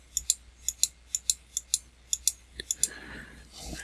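Computer mouse button clicking repeatedly, about a dozen faint, quick clicks at roughly four a second, stepping a font-size arrow up one point at a time.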